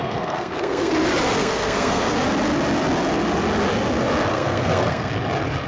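Lockheed Martin F-22 Raptor's twin jet engines in a low, close flyby: a loud, steady rush of jet noise that swells about a second in. A hollow tone sweeps down and then back up as the jet passes.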